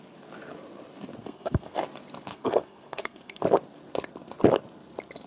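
Close-miked gulps of a fizzy blood orange soda drunk from a glass: about five swallows roughly a second apart, with small wet mouth clicks between them.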